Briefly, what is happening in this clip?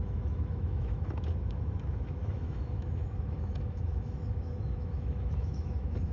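Arc welding on a truck's steel body.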